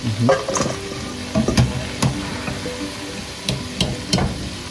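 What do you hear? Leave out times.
Battered chicken breast pieces deep-frying in hot oil with a steady sizzle, broken by repeated sharp clicks and knocks of a utensil stirring and turning the pieces in the pot.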